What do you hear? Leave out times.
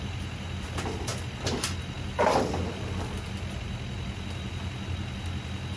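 A vehicle engine idling steadily.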